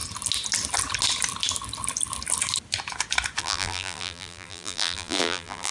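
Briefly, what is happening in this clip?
Wet hands rubbing shower gel into a lather: soft squelching and crackling of suds.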